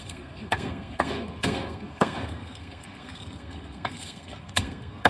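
A cleaver chopping through roasted meat onto a chopping board. About nine sharp, uneven chops, with a short pause a little past the middle.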